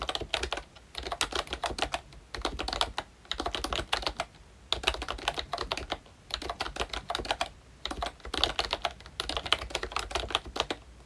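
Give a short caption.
Fast typing on a ROYCHE Disney Mickey Mouse retro membrane keyboard with round typewriter-style keycaps.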